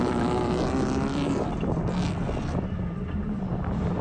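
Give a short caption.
Folkrace car's engine running at low speed, heard from inside the stripped cabin.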